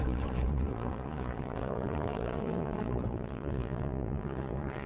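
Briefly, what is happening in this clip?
Radial piston engine of a Grumman fighter passing low overhead.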